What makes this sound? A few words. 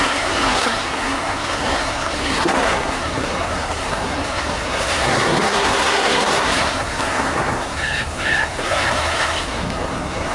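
ocean waves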